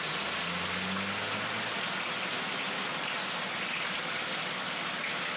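Battered fritters deep-frying in a wide wok of hot oil: a steady, dense sizzle with crackling.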